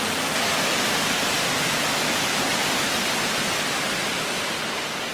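A small waterfall rushing steadily down rocks into a pool, close to the microphone, growing a little fainter near the end.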